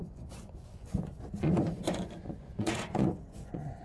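Clunks and knocks of a molded battery-box cover on a truck frame being pried open by hand: its knob latch and lid rattle, with a few sharp knocks in the second half.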